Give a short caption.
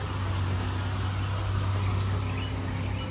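A motor vehicle running steadily: a low engine hum under a wash of road and wind noise.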